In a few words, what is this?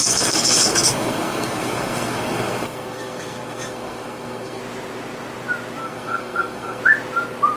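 whistling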